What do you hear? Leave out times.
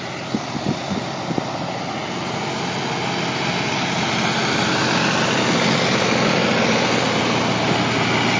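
Tractor engines running as a line of tractors drives past on the road.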